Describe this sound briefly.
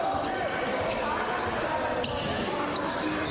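Basketball game sound in a gymnasium: a ball bouncing on the hardwood floor amid players' voices, echoing in the large hall.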